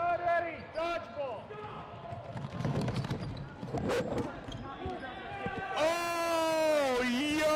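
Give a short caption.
Dodgeball game in a large gymnasium: balls bouncing and smacking on the hardwood floor amid players' echoing shouts.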